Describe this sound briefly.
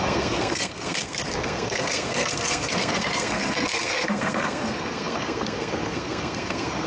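Steady rush of a river.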